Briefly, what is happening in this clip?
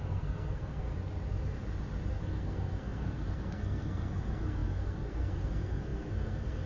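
Steady low background rumble.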